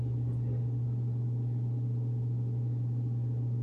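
A steady low hum with a faint hiss over it, unchanging throughout; nothing else stands out.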